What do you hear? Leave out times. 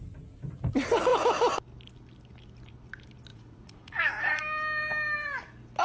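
Domestic cat meowing.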